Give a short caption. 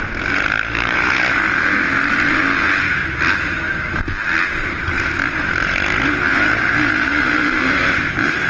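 Dirt bike engine heard from the rider's helmet camera, revving up and down with the throttle through the turns and straights of a race, over a steady hiss.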